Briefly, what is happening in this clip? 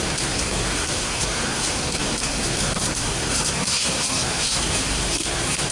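Small scissors snipping by hand through stamped card, a faint, irregular run of short snips with brief pauses between cuts.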